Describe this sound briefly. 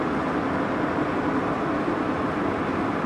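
Cabin noise inside a moving car: a steady rumble of tyres and engine with a few light clicks and knocks.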